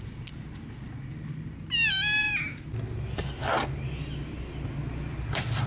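A kitten meows once, a short call that rises and falls, about one and a half seconds in. After it, a kitchen knife chops diced tomatoes on a plastic cutting board, giving a few sharp knocks that are loudest near the end.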